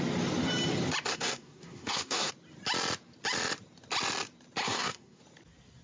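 An impact wrench runs on a wheel's lug nuts in a series of short bursts, about one every two-thirds of a second, as the refitted front wheel is tightened down. Before this there is a steady noise that stops about a second in.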